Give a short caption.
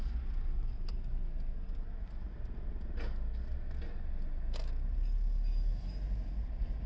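Hyundai Santamo with an automatic gearbox driving slowly at low engine revs, heard from inside the cabin as a steady low engine and road rumble. A few short clicks or rattles sound over it.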